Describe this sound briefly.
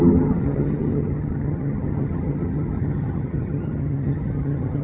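Jet engines of a tight formation of fighter jets passing overhead: a steady, noisy rumble that slowly fades.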